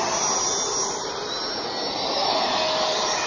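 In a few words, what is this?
ducted fan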